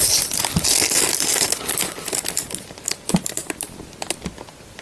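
Clear plastic wrapping crinkling as it is handled: a run of sharp crackles, busy at first, thinning out and fading away over the last couple of seconds.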